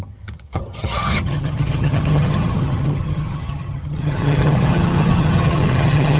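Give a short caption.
Engine of an old military off-road vehicle revving hard, its pitch rising and falling again and again as it is driven fast through the gears.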